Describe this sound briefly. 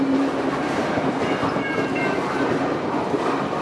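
Freight train under way, heard from aboard an intermodal well car: steady running noise of steel wheels on rail.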